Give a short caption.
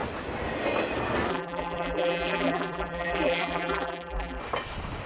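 CSX intermodal freight train's container well cars and trailer cars rolling past, their steel wheels clattering over the rail joints with a steady rumble.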